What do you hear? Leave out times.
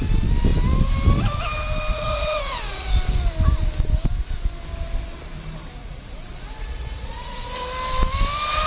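Electric motor of a large RC speedboat run on a 6S battery, a high whine that rises and falls in pitch again and again as it speeds up and eases off across the water. Wind rumbles on the microphone underneath.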